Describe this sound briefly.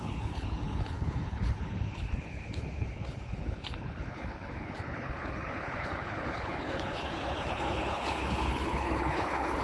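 Roadside outdoor noise: a steady low rumble of wind on the microphone mixed with distant traffic.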